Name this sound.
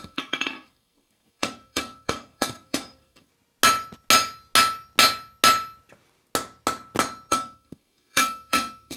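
hammer on anvil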